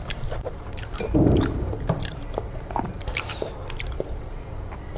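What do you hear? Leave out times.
Close-up eating sounds: a mouthful of rice and chicken curry being chewed, with many short wet smacks and clicks of the lips and mouth, and the squish of fingers working curried rice.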